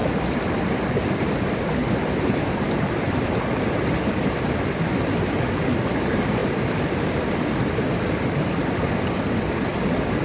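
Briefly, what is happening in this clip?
Mountain river flowing: a steady, unbroken sound of running water over a shallow bed.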